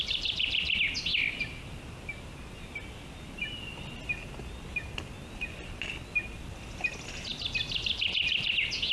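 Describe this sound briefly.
A bird singing nearby.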